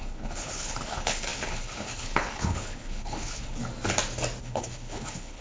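A few faint rustles and light taps as a picture book is handled and opened, over a low steady room hum.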